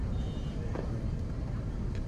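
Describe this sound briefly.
Outdoor ballfield ambience: a steady low rumble with faint, distant voices and a couple of light knocks.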